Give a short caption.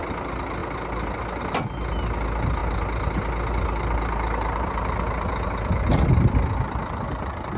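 Scania P114 380 dump truck's diesel engine idling steadily.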